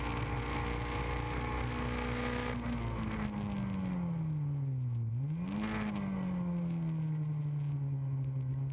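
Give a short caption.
Race car engine running hard at high, steady revs.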